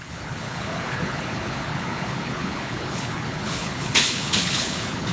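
Metal shopping carts clattering sharply twice as one is pulled out of a nested row, over a steady rumbling background noise.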